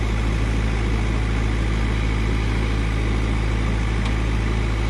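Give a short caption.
Diesel engine of a JCB backhoe loader running steadily at low revs.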